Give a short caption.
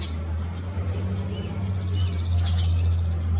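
Grey squirrel gnawing on a bone: quick scraping clicks of teeth on bone.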